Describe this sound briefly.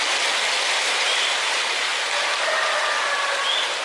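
Steady rushing outdoor background noise, with a few faint, short, high bird chirps.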